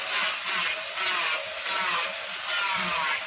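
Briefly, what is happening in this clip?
Hand-held angle grinder running against the edge of a laminated plywood panel, trimming and finishing the laminate edge.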